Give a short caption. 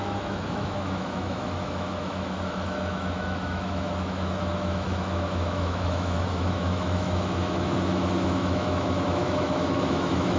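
Class 144 Pacer diesel multiple unit arriving at the platform, its diesel engine running with a steady low drone that grows louder as it comes close.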